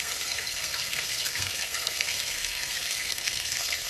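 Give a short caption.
Battered chicken legs deep-frying in hot oil in a cast-iron skillet.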